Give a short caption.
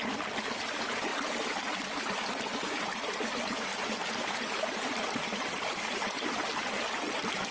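Water rushing steadily down a concrete channel and splashing through a small water wheel built from a tyre.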